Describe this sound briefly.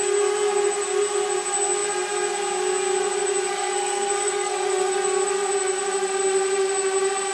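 Small quadcopter's four brushless motors and propellers running steadily as it flies: a loud, even whine at one held pitch.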